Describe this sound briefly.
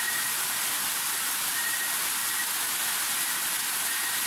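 Heavy rain pouring down in a steady hiss.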